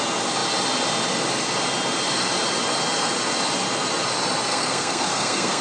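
Lathe running while boring out the thrust chamber of a graphite rocket engine: an even hiss with a faint, steady high whine.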